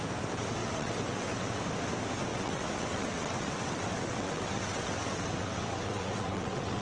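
A vehicle travelling at steady speed: a constant low hum under an even, continuous rush of road and wind noise.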